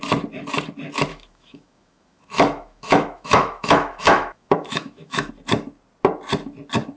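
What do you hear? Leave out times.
Wide-bladed kitchen knife chopping red bell pepper on a plastic cutting board: quick runs of sharp knocks on the board.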